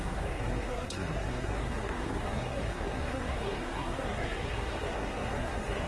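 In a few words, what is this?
bird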